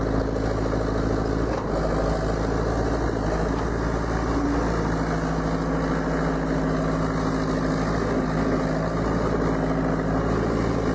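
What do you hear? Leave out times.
Diesel engine of a 1974 Hy-Mac 570 hydraulic excavator running steadily as the digger arm and bucket work the spoil heap.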